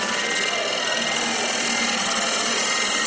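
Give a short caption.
Wood lathe running while a turning gouge held on the tool rest cuts into a spinning disc of pale wood, throwing shavings: a steady, unbroken cutting noise over the lathe's motor hum.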